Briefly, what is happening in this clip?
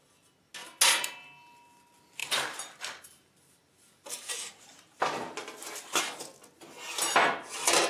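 Sheet-steel door panel, its latch and hand tools clanking and scraping on a workbench: a string of irregular metal knocks and clinks, a few ringing briefly.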